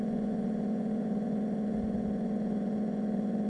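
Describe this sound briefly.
Foam generator running steadily: a constant machine hum while compressed air and foam solution are pushed through the wand, filling a bucket with foam.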